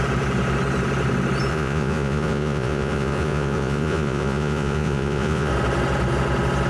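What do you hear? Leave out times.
Shrimp boat's engine running at a steady, unchanging drone.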